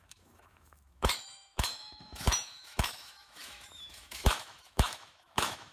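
Pistol shots fired in an uneven string, about eight in five seconds. Metal targets ring with a high, lingering tone after a few of the hits.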